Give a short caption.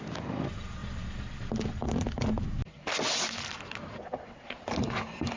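Car tyres rolling slowly over small objects on asphalt, with repeated sharp cracks, snaps and crunches as the objects are crushed under the tread. The sound changes abruptly a few times as one crush gives way to the next.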